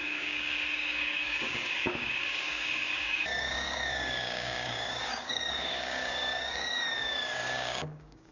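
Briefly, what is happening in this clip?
A pendulum crosscut saw running and making two long crosscuts through spruce construction planks.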